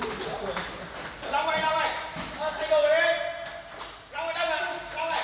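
Table tennis ball clicking off bats and the table in a rally. From about one and a half seconds in, loud, drawn-out voices of people in the hall run over it.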